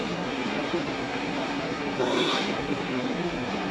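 Engine of a Cygnus GM21 creel boat running steadily under way, with wind and the rush of water from the hull and wake.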